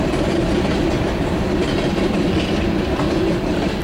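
Empty coal cars of a freight train rolling past on the rails: a steady rumble with the clack of steel wheels over the track, easing slightly near the end.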